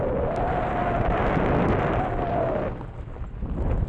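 Wind buffeting the microphone through the open window of a moving Jeep on an off-road track, a loud rush with a steady whistle-like tone that drops away about three seconds in, leaving the low rumble of the drive.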